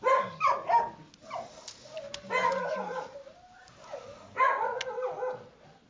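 A dog whining and yowling in a run of short, pitch-bending calls that trail off near the end.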